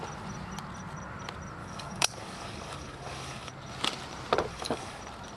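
Scissors snipping the stems of green bell peppers: a few sharp clicks a couple of seconds apart, over a steady low rumble.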